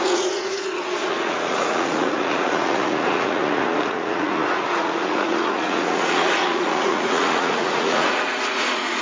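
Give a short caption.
A pack of race trucks' engines running hard at racing speed, a continuous loud drone of several engines at once that swells and dips slightly as the trucks pass through the turns.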